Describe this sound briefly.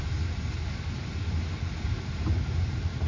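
Steady low rumble inside a taxi's cabin: engine and tyres on a wet city road.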